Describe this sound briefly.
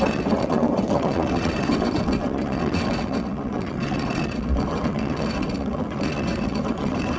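Small stepper motors of a homemade 3D printer built from CD-ROM drive mechanisms buzzing and chattering as they drive the print head and bed through short, rapid moves during a test print.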